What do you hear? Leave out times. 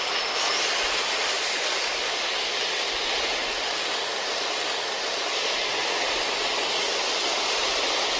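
Three silver pyrotechnic stage fountains (Maxsem MF00-109) hissing steadily as they spray sparks.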